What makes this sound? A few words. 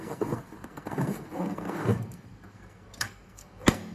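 slime handling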